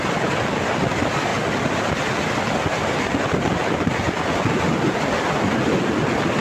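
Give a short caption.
Steady rush of wind on the microphone from a motorcycle riding at road speed, with the TVS Apache RTR 160's engine and tyre noise running underneath.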